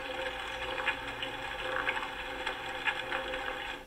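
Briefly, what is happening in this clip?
Animal recordings played from a sound book's small built-in speaker: first three bursts of high, rapid chirping.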